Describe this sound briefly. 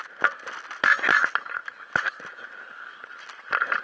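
Handling noise from a small camera being turned and bumped.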